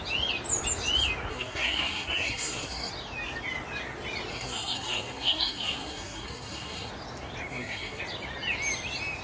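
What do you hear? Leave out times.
Several songbirds singing and chirping over a steady outdoor background noise.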